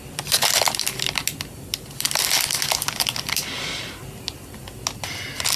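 Small plastic bags of beads crinkling as they are handled, in three short spells of faint crackling: about half a second in, around the middle, and near the end.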